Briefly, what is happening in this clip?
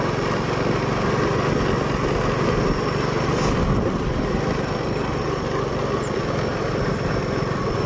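Small motorcycle running steadily while being ridden at road speed.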